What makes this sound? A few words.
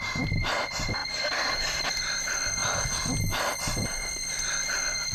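breathing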